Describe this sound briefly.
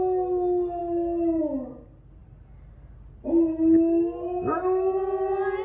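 Alaskan Malamute howling like a wolf: two long howls with a short pause between them.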